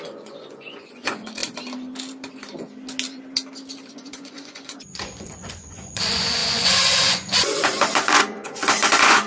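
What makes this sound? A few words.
power drill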